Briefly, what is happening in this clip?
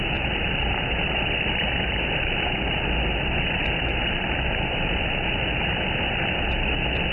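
Honeybees buzzing steadily at a wooden hive entrance: an even, unbroken sound with no pauses.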